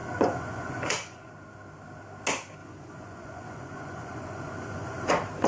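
Push button on a Tassimo pod coffee machine clicking as it is pressed again and again, five sharp clicks with uneven gaps, the last two close together. The machine will not start brewing. A low background hum drops away just after the second click and slowly returns.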